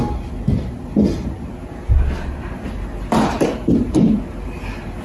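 A few light knocks and taps, with a cluster of them a little past three seconds in, from players moving about with mini hockey sticks.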